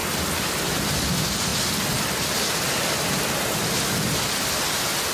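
Thunderstorm: steady rain with low rolling thunder that swells several times.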